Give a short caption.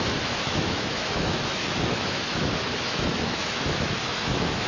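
Firecrackers loaded on a ceremonial cart going off nonstop: a loud, dense crackle of rapid bangs running together without a break.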